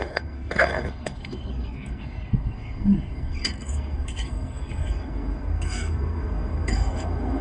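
A handful of separate clinks and knocks of cutlery on a plate and a drink bottle being handled during a meal, the loudest about a second in, over a low steady rumble.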